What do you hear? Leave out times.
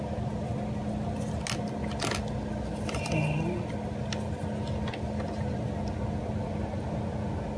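Steady low hum of a room's air-conditioning unit.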